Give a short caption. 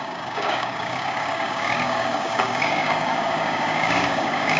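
Kubota tractor's diesel engine running steadily under load as its hydraulic sugarcane grab works, with scattered cracks and rustles as the claw scrapes into and gathers a pile of cane stalks.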